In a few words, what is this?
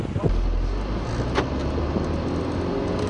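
car engine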